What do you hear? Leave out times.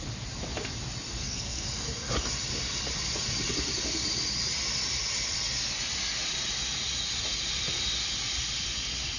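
Steam hissing steadily as it escapes around the cylinders of a US Navy small-boat steam engine being warmed up with the throttle just cracked.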